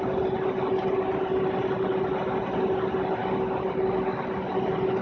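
Steady machine hum with a held mid-pitched tone over an even rushing noise, unchanging throughout.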